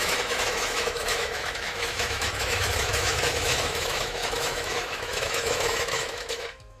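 Impact wrench running with a rapid hammering rattle on a wheel bolt, cutting off about six seconds in.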